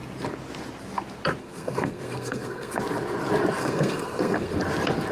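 Hand-cranked chainsaw-chain rivet spinner working a connector-link rivet, its wheel pressing and spinning the rivet head flat. It gives a quiet metallic rubbing and grinding with sharp clicks about twice a second, and the grinding grows from about one and a half seconds in.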